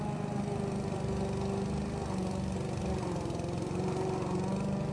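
Duricut 820 lawn mower's 159cc engine running steadily as it cuts grass, a continuous drone with a slight waver in pitch.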